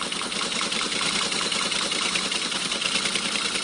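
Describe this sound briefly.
ASR 33 Teletype printing continuously: its typing mechanism clatters in a rapid, even stream of strikes, with a steady hum beneath.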